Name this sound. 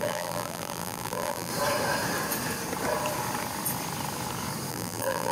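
monkey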